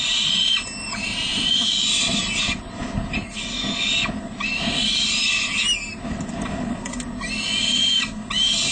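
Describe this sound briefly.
Peregrine falcon chicks calling over and over in a nest box, begging for food while an adult feeds them.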